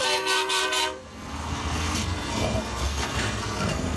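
A truck's multi-note air horn sounds one blast of about a second, several tones held together, right at the start. After it comes the steady low rumble of heavy truck engines and crowd noise.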